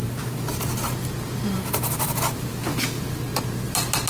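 Painting tools being handled: faint scratchy rubbing, then a quick run of about five sharp clicks near the end, over a steady low hum.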